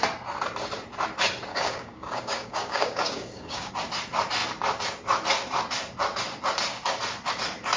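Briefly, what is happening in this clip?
Scissors cutting out a circle of paper.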